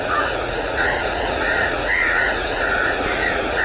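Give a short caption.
Crows cawing, about ten short harsh calls at irregular intervals, over a steady tape hiss and low hum.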